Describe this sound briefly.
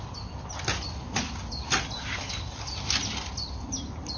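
Dry plant stalks and twigs cracking and rustling as they are handled and snapped among undergrowth: a run of sharp, irregular snaps.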